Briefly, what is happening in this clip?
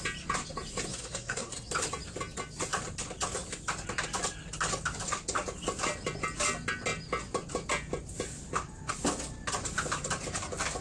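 Chickens in a coop, with soft clucking and chirping and a steady run of small ticks throughout.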